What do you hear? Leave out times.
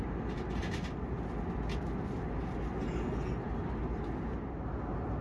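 Steady cabin noise of an Airbus A321neo in cruise: the low rumble of the engines and the airflow past the fuselage, heard from a window seat over the wing.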